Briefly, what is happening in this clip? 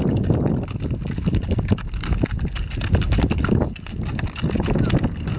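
Hooves of pack mules and horses clopping and crunching on a rocky gravel path in an uneven stream of steps, the animals passing close by.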